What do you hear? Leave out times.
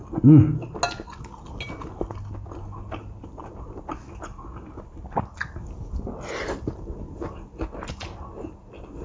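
Close-up chewing of soft dumplings and tofu, with a stainless knife and fork scraping and clinking on a ceramic plate while the next piece is cut.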